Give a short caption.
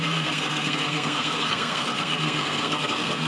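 Electric mixer grinder (mixie) running steadily, grinding cake batter to blend in added sugar.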